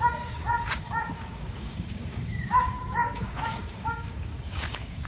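A steady, high-pitched drone of insects, with two short runs of repeated calls, one near the start and one about two and a half seconds in, and a few faint ticks or rustles.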